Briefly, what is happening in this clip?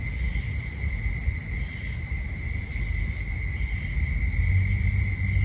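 Crickets trilling at night: one steady, unbroken trill.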